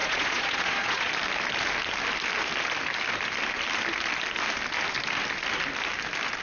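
Studio audience applauding: dense clapping that thins out toward the end.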